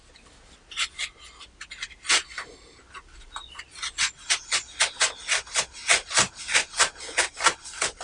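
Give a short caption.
Serrated multitool blade sawing through a knotted cotton t-shirt rag, each stroke a short rasp.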